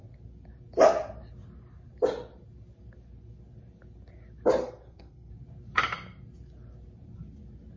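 A dog barking off and on: five separate short barks spread unevenly over about six seconds.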